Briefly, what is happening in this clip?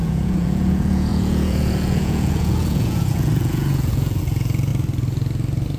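Street traffic.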